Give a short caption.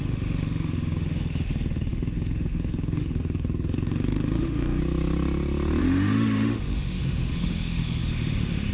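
Beta 500 dual-sport motorcycle's single-cylinder four-stroke engine running through an FMF 4.1 muffler while riding. The revs rise several times and fall back between.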